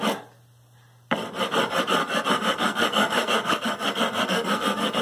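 Sanding block scraping back and forth over the metal frets of a Fender Stratocaster neck in quick, even strokes, leveling high frets that cause buzzing. The strokes stop just under half a second in and start again abruptly about a second later.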